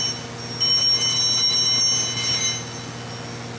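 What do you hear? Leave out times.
Small altar bells (sanctus bells) ringing.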